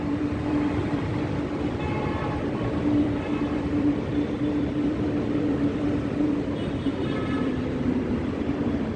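A Chennai Metro train approaching along the platform: a steady low rumble with a constant hum that dips slightly in pitch near the end, and faint brief high-pitched squeals twice.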